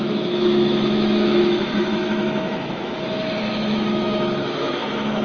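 Pow'r-Flite Multiwash counter-rotating brush carpet scrubber running over pre-sprayed carpet: a steady electric motor hum whose tones swell and fade as the machine is worked across the pile.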